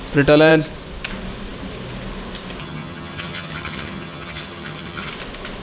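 A short spoken word just under half a second in, then scattered light keystrokes on a computer keyboard, typing at an irregular pace.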